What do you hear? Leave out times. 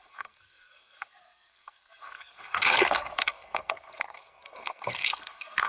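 Pool water splashing and churning as a kayak capsizes and is rolled back upright, picked up by a deck-mounted microphone going under. A quiet stretch.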